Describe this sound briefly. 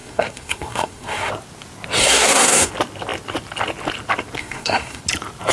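Close-up eating of black-bean-sauce ramen noodles: a quick run of wet chewing clicks.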